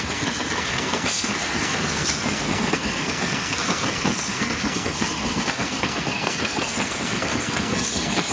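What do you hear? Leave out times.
Passenger coaches of an express train rolling past at close range: a steady rolling rumble with wheels clattering over the rail joints.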